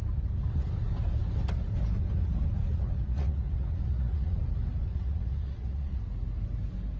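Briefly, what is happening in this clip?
Steady low rumble of a vehicle driving along a road, heard from inside the cabin, with a few faint clicks here and there.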